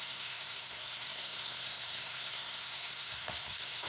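Delicata squash slices and freshly added garlic sizzling in oil in a skillet: a steady frying hiss, with a few light spatula knocks near the end.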